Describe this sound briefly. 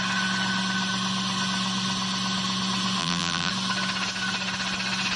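Wood stick sanding machine running: a steady electric motor hum under the even hiss of the abrasive belt sanding a round wooden dowel as the rubber feed wheel drives it through.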